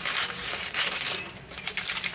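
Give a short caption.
Vintage magazine paper rustling and crinkling as a page is handled and cut with scissors, in short, irregular strokes.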